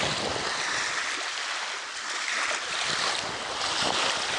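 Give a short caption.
Small Sea of Azov waves washing up over a beach of crushed shells.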